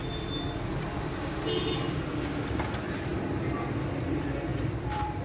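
Steady low rumble of vehicle noise, with a couple of faint clicks near the end.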